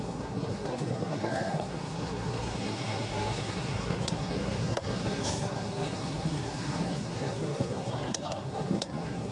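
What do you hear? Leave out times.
A large knife cutting a bubara (trevally) on a wooden chopping block, with a handful of sharp, irregularly spaced knocks as the blade strikes the block. Behind it runs a steady din of voices and a low hum.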